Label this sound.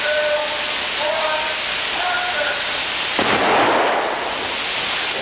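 gas vent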